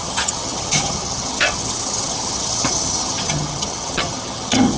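Metal tongs clicking against the grill grate and a foil pan as grilled chicken pieces are lifted off, with about five separate sharp clicks. A steady high insect chirr runs underneath.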